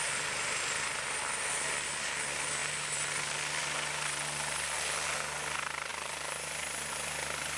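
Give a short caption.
Air-ambulance helicopter running on the ground at take-off power: a steady high turbine whine over the main rotor's rapid throb and the rush of the downwash.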